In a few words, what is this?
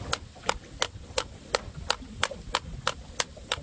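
knife chopping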